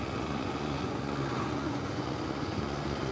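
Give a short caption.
Motorcycle engine running steadily while riding along a road, with wind rush on the microphone.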